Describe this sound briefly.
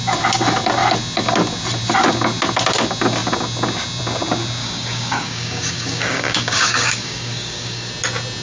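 Small plastic parts of a 1/6-scale Hot Toys Tumbler model clicking and knocking as the air flaps are handled and fitted into place, in irregular clusters, over a steady low hum.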